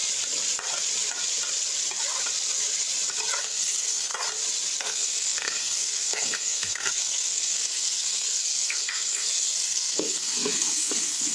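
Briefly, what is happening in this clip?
Tomatoes, green chillies and ginger paste sizzling in hot oil in a metal pot with a steady hiss, stirred with a slotted metal spoon that scrapes and clicks against the pot now and again.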